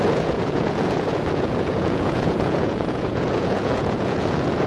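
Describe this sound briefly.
Steady wind blowing over the microphone: an even rushing with no separate events.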